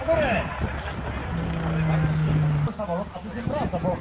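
Biplane engine running at low power as the aircraft taxis, with people talking over it.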